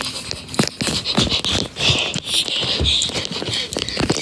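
Irregular taps, scrapes and rustling from a green plush toy being handled and brushed right against the microphone.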